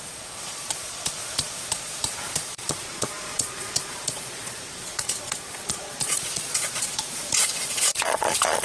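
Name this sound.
grinding stone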